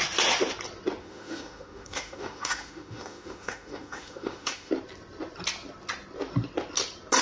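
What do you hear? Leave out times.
Close-up wet chewing and biting of meat off a large bone coated in egusi soup, with mouth smacks and clicks.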